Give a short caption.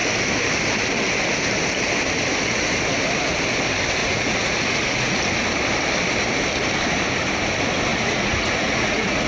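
Floodwater of the swollen Manjira River rushing steadily past a causeway, a continuous even roar of fast muddy current.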